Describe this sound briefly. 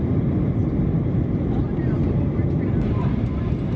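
Steady low roar inside a jet airliner's cabin in flight, the engine and airflow noise heard from a passenger seat, with faint voices under it.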